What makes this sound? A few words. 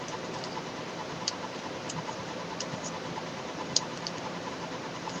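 knitting needles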